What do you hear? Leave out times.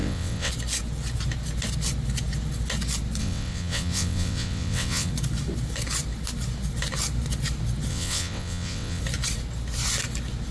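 Wooden 7 mm knitting needles clicking together and yarn rubbing as a row of knit stitches is worked, with faint, irregular small clicks over a low steady hum.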